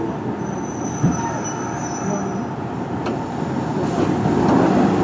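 Kintetsu 1420-series electric train with Mitsubishi GTO-VVVF inverter control, slowing for a station stop. The inverter's tone falls in pitch at the start, and a high squeal runs from about a half to two seconds in, over steady running noise.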